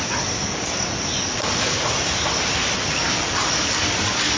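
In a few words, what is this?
ambience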